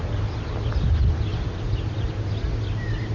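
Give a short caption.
Small birds chirping and calling in quick short notes throughout, over a low, unsteady rumble of wind on the microphone.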